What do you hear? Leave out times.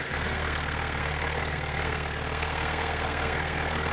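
Farm tractor's diesel engine running steadily at about 1500 rpm, heard from the driver's seat, as the tractor drives over tilled ground.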